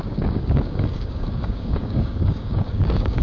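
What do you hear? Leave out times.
Wind buffeting the microphone of a Cycliq bike camera on a road bike racing at about 45 km/h, a loud, steady rumble with scattered small clicks.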